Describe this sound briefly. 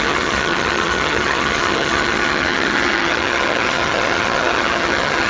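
Disneyland Railroad steam locomotive venting steam: a loud, steady hiss that holds level throughout.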